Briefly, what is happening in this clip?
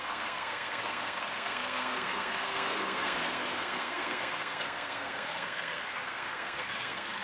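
HO scale model train running on the layout track, a steady mechanical hum and rumble that grows slightly louder as the train approaches.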